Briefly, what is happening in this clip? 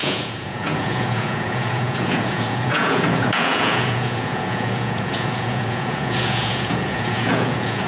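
MIG welder laying a series of short tack welds on a pickup cab's sheet-steel roof.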